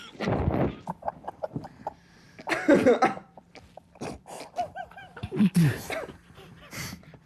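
Several men coughing, groaning and gasping in pain after each being punched in the groin, in irregular outbursts that are loudest about a half and two and a half seconds in.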